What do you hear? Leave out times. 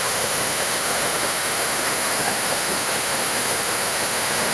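Narrow waterfall pouring down a rock face onto a shallow rocky pool: a steady, even rush of falling water.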